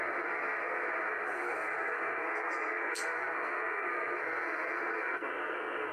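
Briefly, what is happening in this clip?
Steady receiver hiss and static from a Yaesu FT-450D's speaker on the 11-metre band.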